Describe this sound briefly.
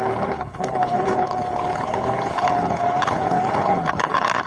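ATV engine running steadily while riding, its pitch wavering up and down slightly with the throttle.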